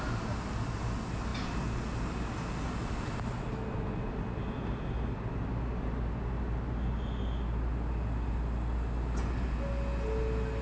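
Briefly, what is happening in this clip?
Steady low hum and hiss inside the cab of a Shonan Monorail car standing at a station.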